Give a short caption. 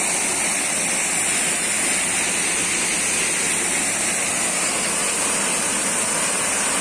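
Tractor-driven maize sheller running steadily: a loud, even rushing of the threshing drum and blower as shelled corn kernels stream from the outlet spout, with a steady high-pitched hiss over it and the tractor's engine underneath.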